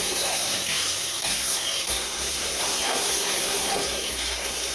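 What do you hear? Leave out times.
Chopped tomatoes, onion and garlic sizzling in coconut oil in a non-stick frying pan on a gas burner.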